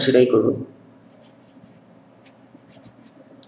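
A red marker pen writing on paper: a string of short, faint strokes, about three a second, as the letters of an equation are drawn.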